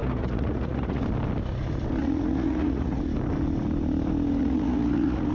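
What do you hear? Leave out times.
Dirt bike engine running under load as it is ridden, the revs rising and falling continually with throttle and gear changes, over a steady rush of wind on the microphone.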